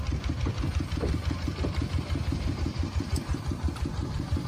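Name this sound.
engine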